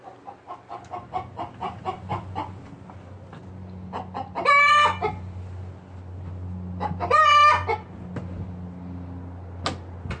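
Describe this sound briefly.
A lone chicken separated from its flock calls for the others: a run of soft clucks.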